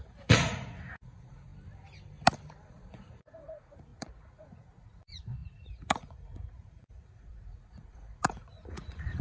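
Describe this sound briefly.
Cricket bat striking the ball in net practice: a series of about seven sharp cracks spread over the stretch.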